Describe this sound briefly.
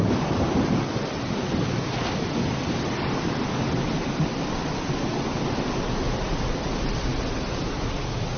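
Steady rain with thunder.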